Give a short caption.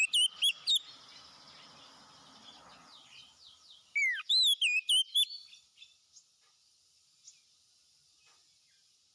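Oriental magpie-robin singing.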